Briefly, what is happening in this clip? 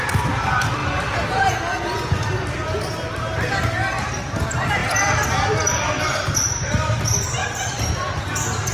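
Sounds of a basketball game on a hardwood court in a large gym: a ball bouncing, many short high-pitched sneaker squeaks, and the mixed voices of players and onlookers.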